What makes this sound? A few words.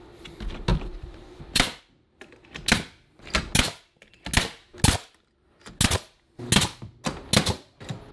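nail gun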